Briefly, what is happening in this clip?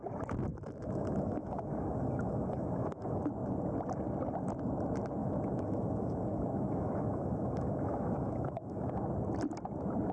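Fast river current rushing and gurgling around a partly submerged microphone, giving a dense, muffled, steady wash of water noise with a few brief dips.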